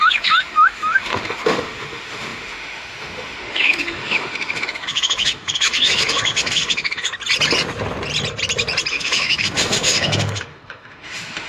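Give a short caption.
A flock of budgerigars chattering and chirping.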